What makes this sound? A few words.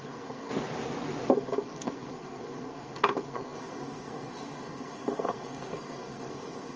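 pencil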